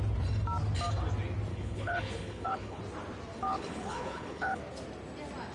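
Smartphone keypad dialing tones: about six short two-tone beeps at uneven intervals as a phone number is tapped in.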